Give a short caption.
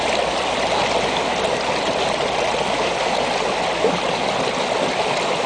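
Shallow snowmelt stream flowing over and around rocks: a steady, even rush and babble of water.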